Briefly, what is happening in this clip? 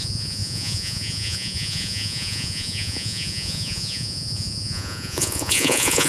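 Insects calling with a steady high whine, with a few faint bird calls.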